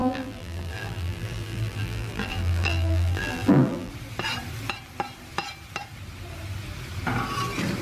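A metal spatula stirring and scraping through crab, tomato and scallion frying in an aluminium wok, with sizzling and sharp clinks of metal on the pan, thickest from about three and a half to five and a half seconds in.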